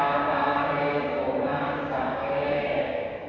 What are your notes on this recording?
Bangkok, a ceremony in the Wat Suthat Temple.